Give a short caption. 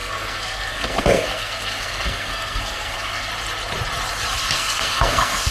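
Pork pieces sizzling as they sear in hot oil in a pot, with repeated knocks and scrapes of a wooden spatula against the pot as they are stirred.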